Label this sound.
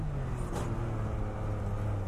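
UTV engine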